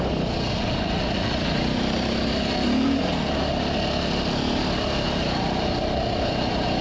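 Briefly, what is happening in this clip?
Engine of a moving vehicle running continuously.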